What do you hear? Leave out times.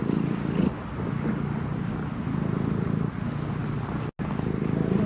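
A cat purring steadily while being stroked, close to the microphone.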